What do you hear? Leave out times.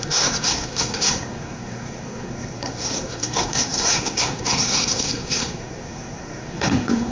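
Kitchen utensils scraping and tapping against the rim and sides of a stainless-steel pot of boiling, foaming jam, in irregular strokes and sharp clicks, as the edges of the pot are cleaned.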